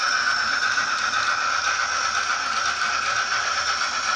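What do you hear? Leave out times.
HO scale brass Norfolk and Western K-2a 4-8-2 model steam locomotive running with its train, its Soundtraxx Tsunami sound decoder playing a steady steam hiss through the small onboard speaker, over the rattle of the wheels on the rails.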